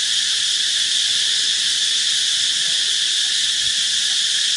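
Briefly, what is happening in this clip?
Steady, high-pitched insect chorus, an unbroken shrill buzz.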